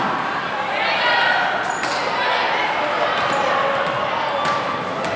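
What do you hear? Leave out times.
Basketball game sounds in a large gym: a ball bouncing on the hardwood court and the thuds of play, mixed with players and spectators calling out and talking throughout.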